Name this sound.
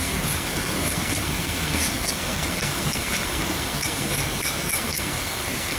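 sculpting tool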